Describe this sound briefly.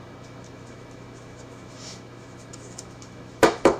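Baseball cards being flipped and slid through the hands: light rustling and faint ticks.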